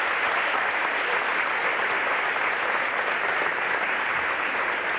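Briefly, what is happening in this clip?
Audience applauding steadily.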